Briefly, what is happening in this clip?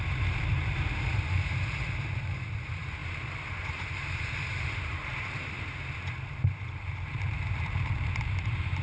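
Steady rush and low rumble of airflow buffeting the microphone of a paraglider in flight, swelling and easing a little.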